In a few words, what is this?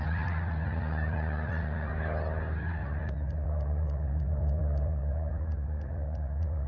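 bird flock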